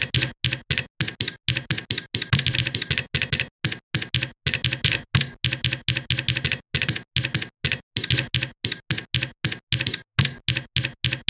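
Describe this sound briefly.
Computer keyboard typing.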